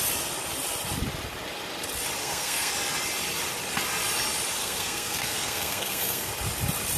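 Steady high hiss of outdoor background noise, with a sharp click about four seconds in and another about a second and a half later.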